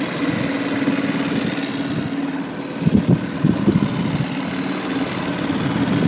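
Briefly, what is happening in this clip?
A small boat's engine running steadily, a constant hum throughout.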